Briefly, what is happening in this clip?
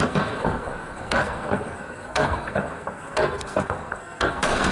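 Salute fireworks shells fired from salvo launchers bursting overhead.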